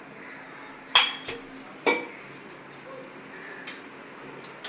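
A metal spoon clinking against a stainless-steel bowl and strainer three times: sharp strikes about a second in, about two seconds in and near the end, each ringing briefly.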